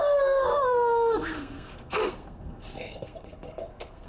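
A man's high, wolf-like howl that wavers and then slides down in pitch, cutting off about one and a half seconds in, followed by a short falling cry about two seconds in.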